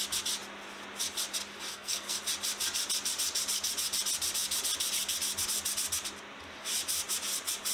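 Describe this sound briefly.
A small brass plate being rubbed by hand on a sheet of sandpaper laid flat on a workbench.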